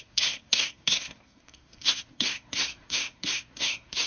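Steel wire brush scrubbing a small brass pump cover plate in quick back-and-forth strokes, about three a second, with a short pause a little under one and a half seconds in.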